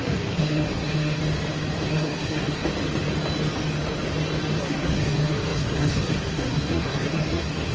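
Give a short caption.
Freight cars of a long train rolling past: a continuous rumble of steel wheels on rail with clickety-clack over the rail joints.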